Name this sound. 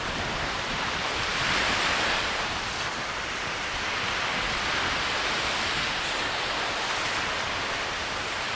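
ocean waves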